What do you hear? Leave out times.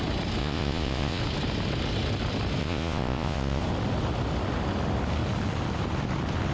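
Rental go-kart engine running hard at racing pace, heard from onboard, continuous and loud.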